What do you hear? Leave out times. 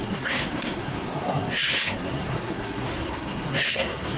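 A hand mixing flour with lukewarm water added from a glass bowl, in a plastic tub, to start a dough.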